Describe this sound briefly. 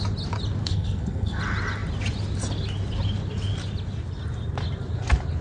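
Hands working raw trout fillets on an enamel tray, with light taps and handling noises.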